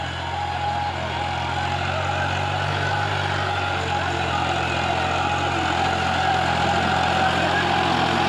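Massey Ferguson 260 tractor's three-cylinder diesel engine working steadily under load while it pulls a cultivator, growing gradually louder as it comes closer.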